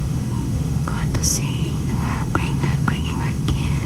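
A person whispering softly from about a second in, over a steady low hum.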